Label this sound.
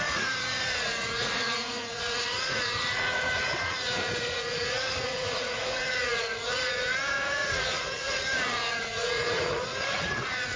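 RC helicopter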